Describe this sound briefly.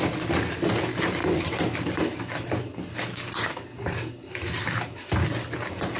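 Cake batter being beaten by hand with a spoon in a plastic bowl: irregular knocks and scrapes of the spoon against the bowl and wet slaps of the batter, over a steady low hum.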